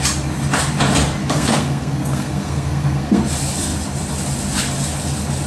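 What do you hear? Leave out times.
Gas stove burner hissing steadily under an empty frying pan as it preheats.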